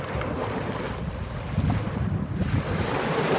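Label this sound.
ocean waves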